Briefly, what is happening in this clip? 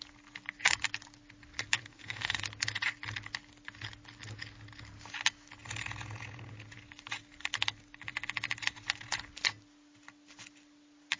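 Hand-work sounds on a workbench: short clicks, scrapes and metal clinks as a rubber boot is worked and cut off its metal frame.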